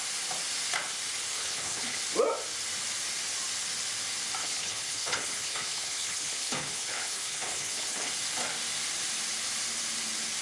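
Wild boar loin pieces sizzling in coconut oil in a frying pan, with a steady hiss. A utensil scrapes and taps the pan now and then as the meat is stirred, the loudest scrape about two seconds in.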